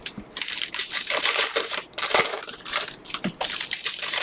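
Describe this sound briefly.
Foil wrappers of Panini Prizm Fast Break basketball card packs being torn open and crinkled by hand, with cards shuffled out and stacked: a continuous loud crinkling that comes and goes with brief pauses.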